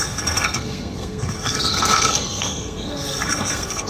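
Flat wooden board scraping over a dry sand-and-cement mix spread on a concrete roof, levelling it in rough strokes, the loudest about two seconds in.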